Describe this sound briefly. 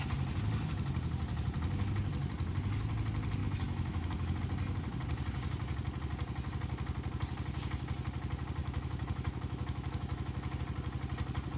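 Pressure washer running with a steady hum from its motor-driven pump, with the hiss of the water jet spraying onto a motorcycle.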